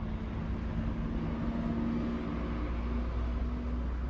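A steady low mechanical rumble with a held hum-like tone through most of it.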